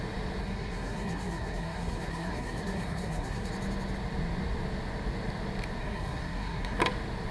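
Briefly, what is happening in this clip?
Steady hum of a building's ventilation system running.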